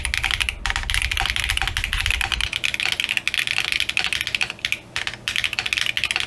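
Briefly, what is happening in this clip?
Continuous fast typing on a QK100 mechanical keyboard with QK1 switches and double-shot PBT keycaps, built on a carbon fiber plate with no foams: a dense stream of key clacks, broken by a few brief pauses.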